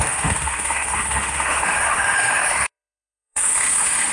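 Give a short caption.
Diesel engines of an asphalt paver and the dump truck feeding it running steadily, with a few low knocks in the first part.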